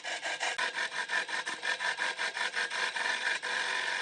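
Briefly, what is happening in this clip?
Turning tool cutting into a spinning segmented wooden vase blank on a wood lathe: a continuous rasping, scraping cut full of rapid clicks, dipping briefly a few times.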